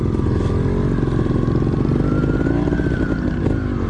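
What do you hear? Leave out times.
Dirt bike engine running under the rider, steady with a rise and fall in pitch as the throttle changes.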